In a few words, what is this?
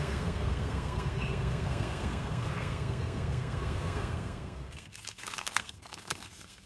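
paper bag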